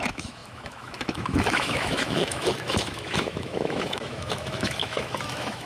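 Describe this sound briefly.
Irregular knocks and taps in a small boat.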